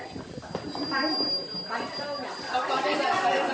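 Several voices talking over one another in lively, unclear chatter.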